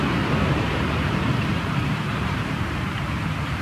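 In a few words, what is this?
motor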